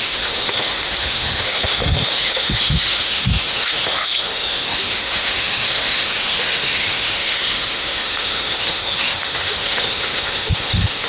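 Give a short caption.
Outdoor ambience with birds chirping steadily, and a few brief low thumps.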